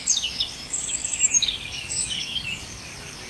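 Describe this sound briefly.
Many small birds chirping and trilling together, their calls overlapping continuously over a low, steady outdoor background rumble.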